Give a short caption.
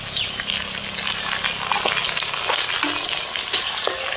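Chopped shallots and tomatoes frying in sesame oil in a pan.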